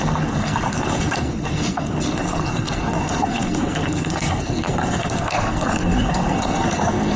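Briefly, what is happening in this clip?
Wooden toy tractor and brick-loaded wooden trolley pushed along rough concrete, the wooden wheels rolling with an uneven clatter of clicks and knocks.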